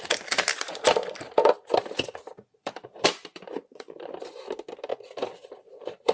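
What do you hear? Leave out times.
Hard plastic toy kitchen appliances being handled: the doors and drawer of a toy fridge, microwave and oven opening, snapping shut and clattering in a run of sharp clicks and knocks.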